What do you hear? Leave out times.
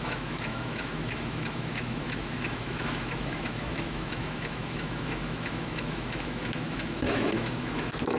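Warmink Wuba mantel clock ticking steadily, with louder irregular knocks and clicks from the clock being handled.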